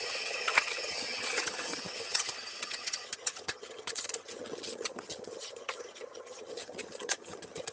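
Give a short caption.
Fast-forwarded boat-shop work: a quick run of clicks, knocks and clatter from bar clamps and plywood being handled and clamped, over a steady whine and hum.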